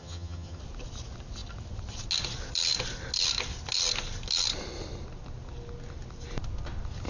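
Ratchet wrench clicking in five quick strokes, about two a second, as a transmission cooler line fitting sealed with Teflon tape is tightened back into the transmission case. Fainter ticks from the tool come before and after the strokes.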